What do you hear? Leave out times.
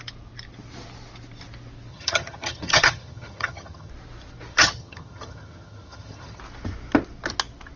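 Irregular clicks and knocks of metal panel clamps being handled, fitted onto a cubicle panel's top edge and tightened with an Allen wrench. A few sharper knocks stand out.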